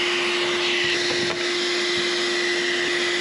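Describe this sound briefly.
Shop vacuum running with its hose nozzle sucking dirt off the top of a fuel tank around the sending unit.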